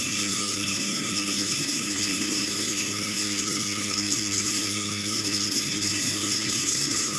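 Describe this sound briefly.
Vehicle engine running at a steady cruising speed.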